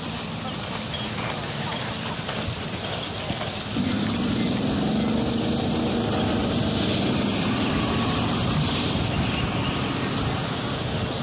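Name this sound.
vehicle engine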